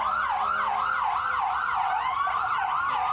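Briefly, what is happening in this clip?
Several emergency-vehicle sirens sounding together from a line of passing ambulance and fire trucks, slow rising-and-falling wails overlapping fast repeated yelps. A few short blasts cut in on top.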